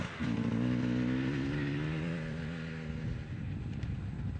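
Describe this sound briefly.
Enduro motorcycle engine revving up.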